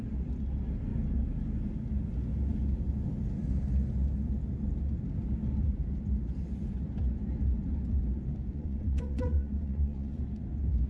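Car driving slowly through streets, heard from inside the cabin: a steady low engine and road rumble, with a few short clicks and rattles about two-thirds of the way through.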